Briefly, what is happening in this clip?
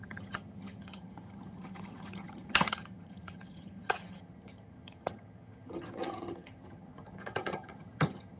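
Scattered clicks and taps of hand tools and small parts being fitted on a motorcycle, over a low steady hum.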